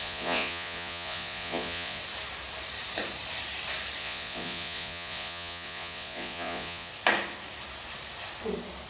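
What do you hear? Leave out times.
Onions and freshly added chopped tomatoes sizzling in a kadai, stirred with a metal spoon that clinks and scrapes against the pan now and then.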